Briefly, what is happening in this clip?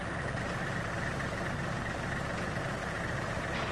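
Kubota L35 tractor's three-cylinder diesel engine running steadily at idle.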